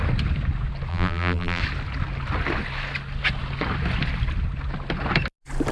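Fishing boat's outboard motor running steadily at trolling speed, a low even hum under wind and water noise, with scattered knocks and clicks from rods and rod holders being handled.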